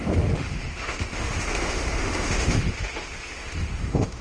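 Downhill mountain bike ridden fast over pavement and steps: rushing wind and tyre noise, with the bike's frame and chain rattling and several heavy knocks as it hits bumps and steps.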